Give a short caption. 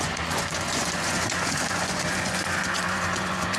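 Hoofbeats of a horse working on a sand dressage arena.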